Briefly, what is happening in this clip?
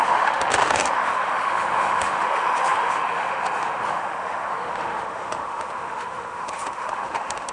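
LGB garden-scale model train running along its track, heard from a camera riding on it: a steady whirring from the running gear.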